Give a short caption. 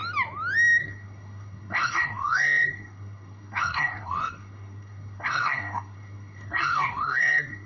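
Pet parakeet calling over and over.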